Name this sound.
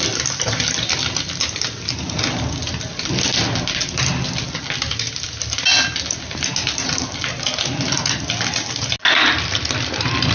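frying egg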